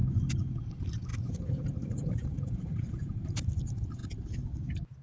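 Car running on the road, heard from inside the cabin as a steady low rumble of engine and tyres with a few light clicks; the rumble cuts off suddenly near the end.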